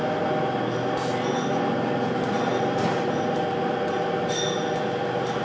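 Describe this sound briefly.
Stick (arc) welding on a metal pipe: a steady crackling hiss with a constant whine under it, broken by irregular sharp pops from the arc.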